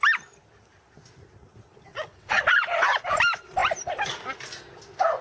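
Pembroke Welsh Corgi barking in high, sharp yips while herding sheep: one just after the start, a quick run of barks in the middle, and two more near the end.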